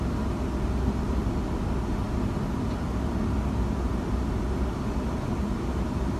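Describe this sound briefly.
Steady low rumble inside a passenger train carriage.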